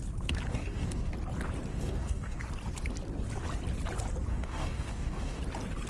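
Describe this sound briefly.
Strong wind buffeting the microphone as a steady low rumble, over choppy lake water slapping against a kayak's hull and the splashes of paddle strokes.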